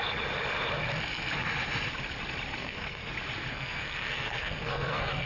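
Water rushing and splashing along the hull of a Hobie Tandem Island sailing kayak under way, heard through a GoPro's waterproof housing, with a couple of brief louder swishes.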